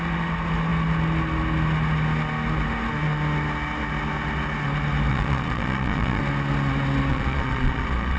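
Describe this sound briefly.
Race car engine heard onboard, running at speed with its pitch wavering up and down through the turns.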